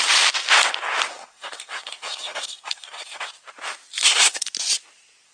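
Handling noise on a phone's microphone: irregular rustling and scraping, dropping briefly to near silence about five seconds in, followed by a few sharp clicks.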